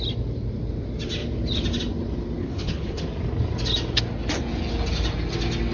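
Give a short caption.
Small birds chirping in short, scattered calls, with a few sharp clicks over a steady low background noise.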